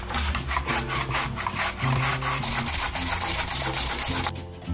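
Carrot being julienned on a mandoline slicer: a quick run of strokes as the carrot is pushed back and forth across the julienne blade, stopping about four and a half seconds in.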